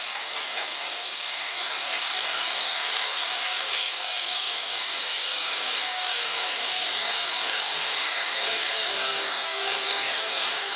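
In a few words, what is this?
grinder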